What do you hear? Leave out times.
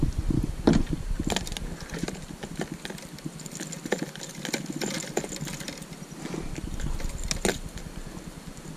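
Knocks, clicks and rubbing from handling gear on a plastic fishing kayak.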